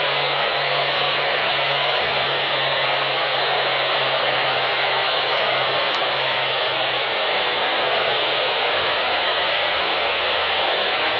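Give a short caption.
Steady loud hiss of an FM radio receiver tuned to the AO-91 (Fox-1B) satellite's 145.96 MHz downlink, open squelch with no voice coming through.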